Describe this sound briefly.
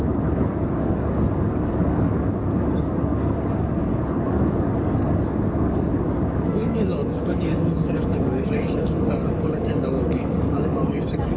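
Steady loud roar of a jet airliner's cabin in flight, engine and airflow noise.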